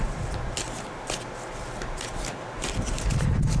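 A tarot deck being shuffled by hand: a quiet run of soft, irregular card clicks.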